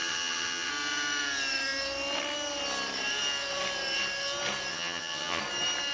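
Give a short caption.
Radio-controlled model helicopter flying, its engine and rotor whine sliding up and down in pitch as it passes and manoeuvres.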